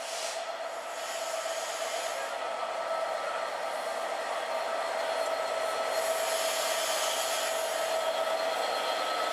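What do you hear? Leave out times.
Class 67-hauled passenger train running into the platform, growing louder as the coaches pass. A steady high whine sits over the rumble.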